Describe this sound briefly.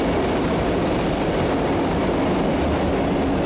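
Freight train of enclosed autorack cars rolling past at close range: a steady, loud noise of steel wheels on rail with some clickety-clack over the rail joints.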